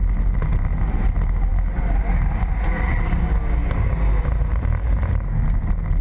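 Pontiac Sunfire enduro race car's engine and road noise heard from inside the cabin as it drives at low speed, with a run of rattling knocks near the end.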